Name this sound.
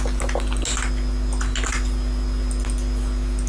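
computer mouse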